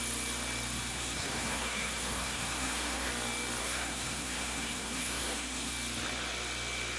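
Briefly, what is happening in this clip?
Align T-Rex 600L Dominator electric RC helicopter running on the ground.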